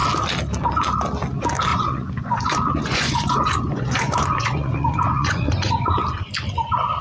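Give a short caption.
Close-up eating by hand: chewing and lip-smacking with many sharp wet clicks as fingers mix soft rice with fish curry.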